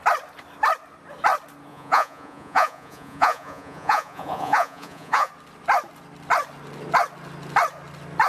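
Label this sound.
dog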